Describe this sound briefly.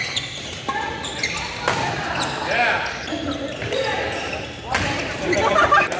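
Badminton doubles play in a large gym hall: a few sharp racket hits on the shuttlecock, with players' voices between them.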